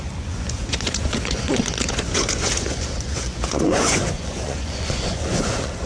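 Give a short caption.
Rain jacket rustling and tackle being handled close to the microphone: a run of clicks, scrapes and scuffles.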